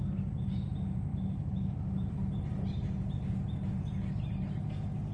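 Short high chirps from a small animal, repeated about three times a second, over a steady low hum.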